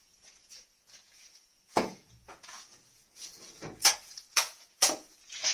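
Long-handled shovel scraping and scooping fallen plaster mortar off a concrete floor: a series of sharp scrapes and knocks starting about one and a half seconds in, the loudest near the end.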